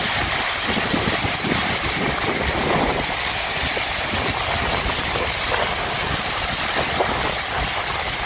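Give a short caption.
Small waves breaking and washing up over a sandy beach, a steady rush of surf.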